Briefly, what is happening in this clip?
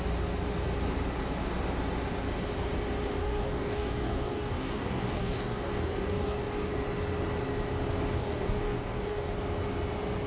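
Steady machine-shop hum beside a powered-up CNC horizontal machining center: a low rumble with a constant mid-pitched whine.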